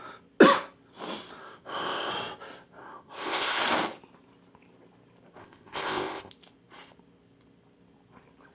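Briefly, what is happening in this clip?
Close-miked eating of jjamppong noodles: wet chewing with small mouth clicks, broken by several noisy slurps of noodles.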